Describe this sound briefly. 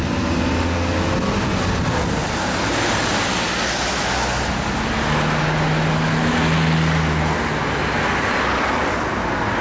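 Road traffic passing close by: car engines running and tyre noise.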